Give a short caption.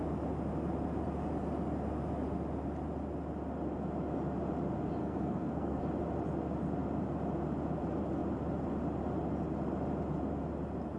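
Steady jet airliner cabin noise in cruise flight: an even rush of airflow and engine noise with a constant low hum, heard from inside the passenger cabin.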